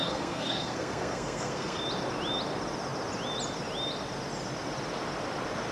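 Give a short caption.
Tropical dawn ambience.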